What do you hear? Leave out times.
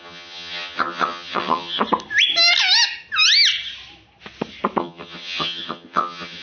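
Indian ringneck parakeet chattering.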